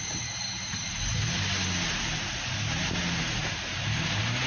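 Ford Explorer 3.5-litre V6, freshly top-overhauled, revved three times in park, each rev climbing and falling back toward idle, heard from inside the cabin.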